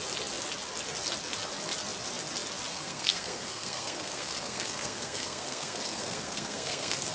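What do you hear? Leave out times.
Steady rain falling, an even hiss of drops with a few faint ticks.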